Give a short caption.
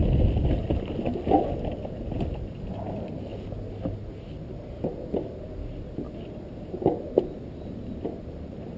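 Mountain bike rolling fast down a dry dirt singletrack, heard from a helmet camera.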